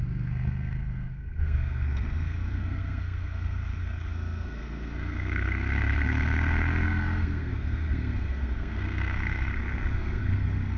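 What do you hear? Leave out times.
Motorcycle engine running at road speed, its revs rising and falling through the bends, heard from close to the wheel with road noise.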